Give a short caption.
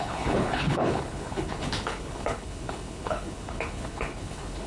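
Metal spoon stirring thick pastry cream in a glass bowl, giving irregular clinks and ticks against the glass as butter is worked in.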